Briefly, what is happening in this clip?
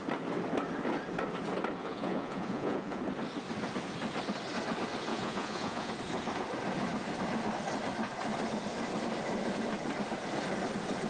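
Steam locomotives hauling trains past at speed, with a continuous clatter of exhaust beats and wheels over rail joints.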